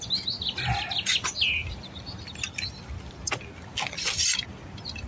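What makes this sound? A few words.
bird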